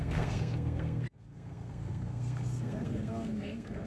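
Car engine and road noise heard from inside the cabin during slow driving, a steady low drone. It cuts out abruptly just over a second in, then fades back in, quieter.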